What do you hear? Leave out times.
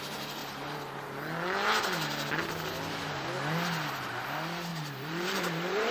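Subaru Impreza WRX STI rally car's turbocharged EJ20 Spec C flat-four, with equal-length headers and a twin-scroll turbo, revving up and down again and again through quick gear changes on the sequential gearbox as the car slides through the corners.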